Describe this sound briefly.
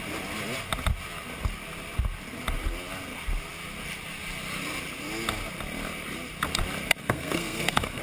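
Dirt bike engine revving up and down with the throttle as it rides.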